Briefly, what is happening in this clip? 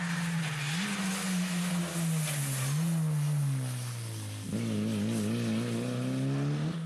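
A rally car's engine at full throttle, revving up and dropping sharply in pitch at each gear change as the car drives past on a rally stage.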